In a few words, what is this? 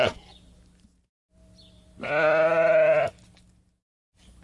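sheep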